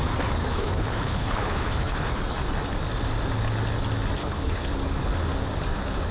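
Steady outdoor ambience: a constant high insect drone over a low, even rumble, with a faint click about half a second in.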